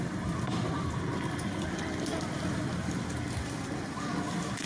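Steady outdoor background noise with scattered light clicks, and two sharper clicks: one just under a second in and one near the end.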